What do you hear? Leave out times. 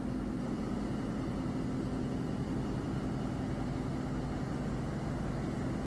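Steady drone of running diesel machinery in a harbour tug's engine room, loud and unbroken, with a few steady hum tones in it.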